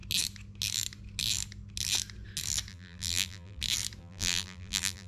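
Shimano Sedona 2500 spinning reel's drag clicker, a newly fitted louder aftermarket clicker, ratcheting in short bursts about twice a second as the spool slips against the drag: a shrill, ringing clicking that shows the new clicker is working.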